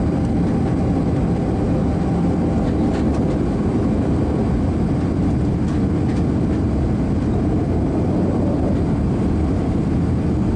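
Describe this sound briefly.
Airbus A319 cabin noise in flight on approach: a steady, loud roar of the jet engines and rushing air.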